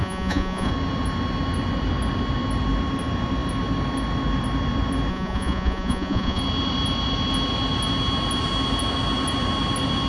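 Rooftop HVAC equipment running: a steady fan drone with a constant hum over it.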